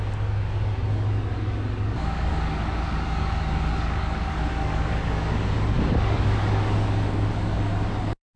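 An engine runs at a steady speed as a low, constant drone with wind-like noise over it. The sound changes abruptly about two seconds in and drops out for a moment near the end, as at cuts between shots.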